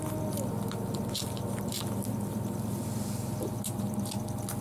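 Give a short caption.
Newborn puppy suckling at its mother's teat: a few irregular sharp, wet clicks and smacks over a steady low background hum.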